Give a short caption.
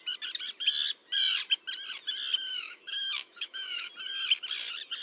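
Common tern colony calling: many overlapping harsh calls and short sharp notes from adults and chicks.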